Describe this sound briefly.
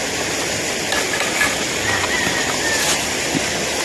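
A few light clicks and taps from hands working on a small chainsaw that is not running, over a steady rushing background noise.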